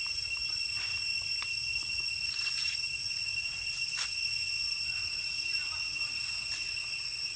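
Steady, high-pitched insect drone from the surrounding forest, unbroken and even in pitch, over a low rumble.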